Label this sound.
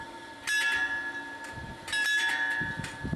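level crossing bell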